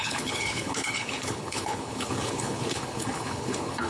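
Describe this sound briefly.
Tomato sauce simmering and sizzling in a frying pan, with irregular clinks, knocks and scrapes of spoons against the pan as tuna is added and stirred in.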